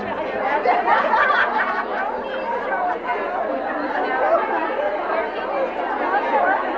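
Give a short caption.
Many women talking at once: steady overlapping chatter in a room, with no single voice standing out.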